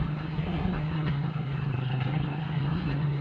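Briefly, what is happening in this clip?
A steady low hum of a running engine.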